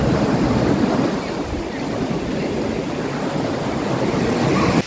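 Waves washing onto a beach, with wind rumbling on the microphone. The sound stops suddenly near the end.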